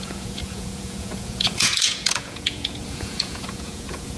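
Pistol-grip automatic wire stripper clamping and springing open on a wire end: a quick cluster of sharp clicks about two seconds in, then a few lighter clicks.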